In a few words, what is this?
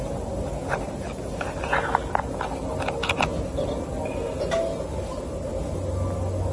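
room tone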